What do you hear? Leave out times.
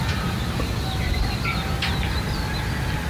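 Birds calling.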